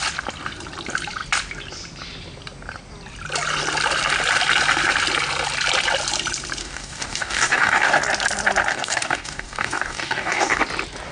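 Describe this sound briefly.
River water splashing and pouring as freshwater snails are rinsed in a woven bamboo basket.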